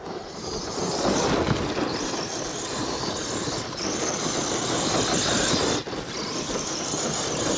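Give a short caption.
Electric 1/5-scale Outcast RC truck run hard on loose dirt: its motor whines up in pitch again and again, with short drops in between as the throttle is let off, over the rush of tyres tearing through the dirt.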